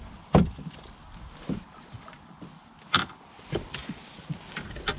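Irregular knocks and bumps of handling in a small fishing boat, about half a dozen sharp strikes spread over a few seconds, the loudest about half a second in and again about three seconds in.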